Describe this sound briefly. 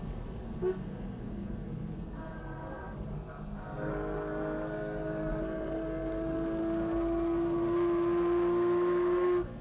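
Porsche Cayman GT4 RS's 4.0-litre naturally aspirated flat-six heard from inside the cabin at high revs.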